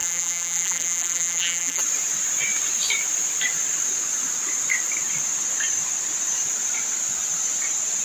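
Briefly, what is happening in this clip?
Steady high-pitched drone of rainforest insects, with a few faint short chirps now and then.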